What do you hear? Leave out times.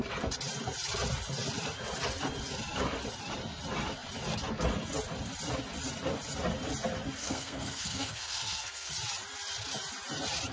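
Hand tools scraping over a wooden slab in repeated strokes.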